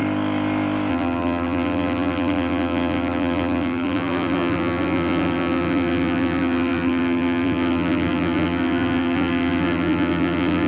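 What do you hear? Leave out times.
Small 35 cc four-stroke engine running steadily.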